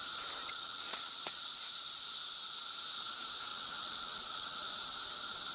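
Chorus of 17-year periodical cicadas: a steady, shrill drone from many insects at once, with a fainter steady lower tone beneath it.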